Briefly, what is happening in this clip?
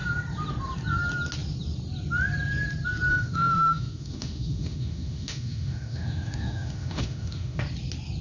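Chickens clucking and a rooster crowing.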